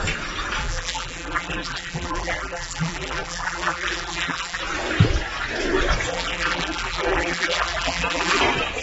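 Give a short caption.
Water running from a bamboo spout into the basin of a temple purification fountain (temizuya), a steady splashing trickle, with a few soft thumps.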